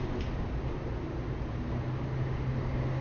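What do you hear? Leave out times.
Diesel engine of a Mercedes-Benz O405GN² articulated bus running as the bus drives, its steady drone swelling and easing several times as it pulls and lets off. Short knocks and rattles come through now and then.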